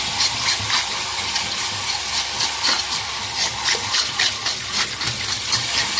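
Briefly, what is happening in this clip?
Tap water pouring into a steel bowl of water, with a metal fish scaler scraping scales off a bigeye fish in quick, irregular clicking strokes and splashes.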